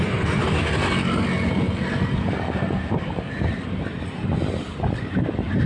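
Gusty, uneven wind noise buffeting the microphone as a bicycle rolls down a gentle descent at speed.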